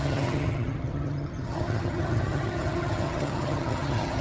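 Steady low rumble with a constant hiss over it and no distinct knocks or impacts.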